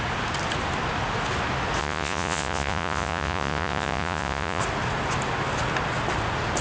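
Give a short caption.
Outdoor ambience: a steady low rumble and hiss, with scattered footsteps and light taps on a stone landing.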